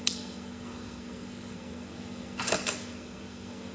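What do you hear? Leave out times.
Plastic Lego bricks clicking and snapping as they are handled and pressed together.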